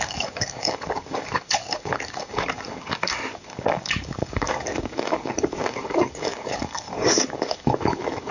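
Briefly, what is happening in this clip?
Close-miked eating sounds: crisp crunching bites and chewing of battered fried pork (tangsuyuk) topped with cheese, in a dense, irregular run of sharp crackles.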